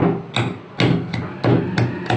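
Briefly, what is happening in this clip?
Cloves, cinnamon and fresh ginger being pounded in a steel tumbler.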